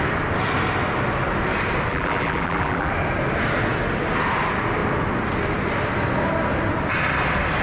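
Ice hockey rink ambience during a youth game: a steady noisy wash with indistinct voices in the arena, broken by a few short bursts of hiss about half a second, four and a half and seven seconds in.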